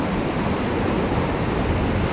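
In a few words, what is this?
ocean waves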